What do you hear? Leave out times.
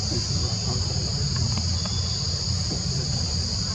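Steady, unbroken high-pitched drone of forest insects, with a low rumble underneath.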